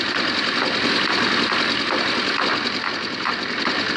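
Portable concrete mixer running with its drum turning a sand-cement mix: a steady engine drone, with a short sharp clack about twice a second.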